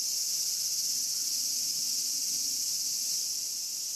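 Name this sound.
cicada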